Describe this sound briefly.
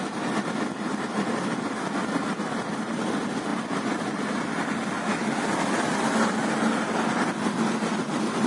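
Steady engine and tyre noise heard inside the cabin of a moving car.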